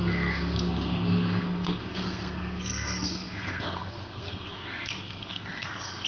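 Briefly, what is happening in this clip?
Fingers working rice and curry on a steel plate while eating by hand, with a few sharp clicks. Birds chirp and call in the background.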